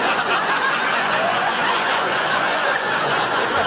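Studio audience laughing, one long unbroken wave of crowd laughter.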